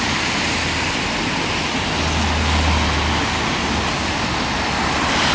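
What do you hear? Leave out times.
Road traffic passing on a rain-wet road: tyres hissing through the wet and engines rumbling.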